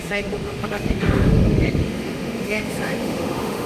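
Road traffic rumbling, louder for about a second midway as a vehicle passes, with short high-pitched voices calling out over it.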